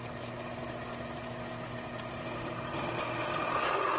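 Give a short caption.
Millrite milling machine running as a drill press, a center drill cutting holes in 1/8-inch steel angle iron.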